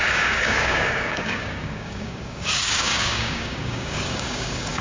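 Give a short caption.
Karate kata performed barefoot on foam mats: a few sharp thuds and snaps from stamped feet and the snapping karate gi, echoing in a large hall.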